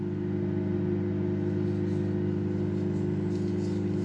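Microwave oven running with a steady electrical hum, with faint rustling near the end.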